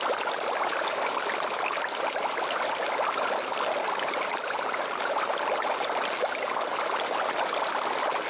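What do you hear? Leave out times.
Steady splashing rush of running, bubbling water in an aquarium, unbroken and even.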